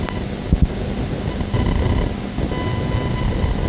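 Low rumbling noise with a faint steady hum from VHS tape playback. A sharp click comes about a quarter second in, and two low thumps come just before one second.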